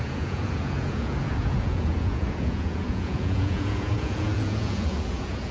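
City street traffic on a wet road: car engines rumbling and tyres hissing on the wet pavement, with one vehicle passing closer around the middle.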